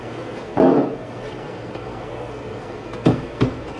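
A short vocal sound about a second in, then two light knocks about a third of a second apart near the end: a wooden picture frame being handled against a bathroom wall.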